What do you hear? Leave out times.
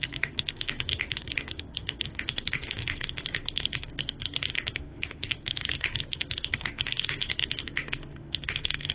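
Steady fast typing on a Lin Whale tenkeyless keyboard with lubed vintage Cherry MX Brown switches in a polycarbonate half plate, under GMK keycaps: a dense, even run of soft keystroke clicks with a few brief pauses. A creamy sound.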